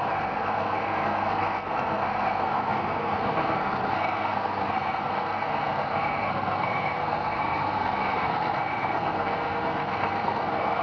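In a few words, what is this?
fire truck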